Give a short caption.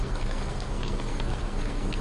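Computer keyboard being typed on: a run of quick, irregular key clicks, over a steady low hum.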